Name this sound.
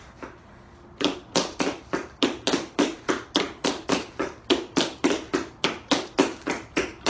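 tap shoes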